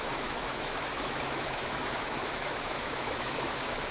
on an ancient bridge, stream, Binaural recordings, Sony PCM D100+ Soundman OKM II
12 September, 13:15